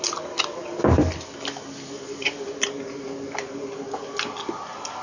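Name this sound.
chewing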